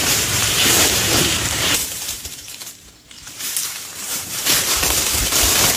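Rustling and crackling in dry leaf litter, with many small clicks. It fades almost to nothing about halfway through and returns about four and a half seconds in.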